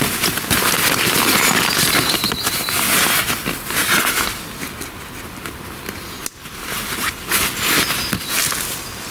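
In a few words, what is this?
gear rustling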